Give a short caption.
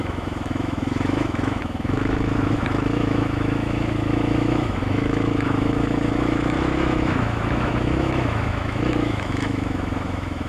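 Off-road motorcycle engine revving up and down as it is ridden hard along a rough dirt trail.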